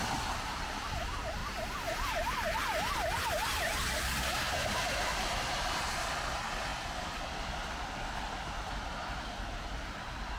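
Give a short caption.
Emergency vehicle siren in a fast yelp.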